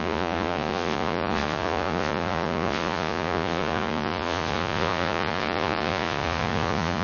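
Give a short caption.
River water flowing with a steady rushing sound.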